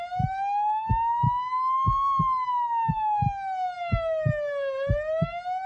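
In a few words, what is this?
heartbeat, siren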